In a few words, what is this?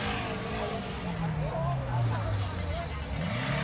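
race car engine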